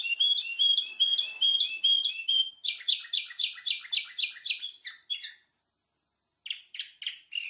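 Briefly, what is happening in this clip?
Kutilang emas, a bulbul, singing.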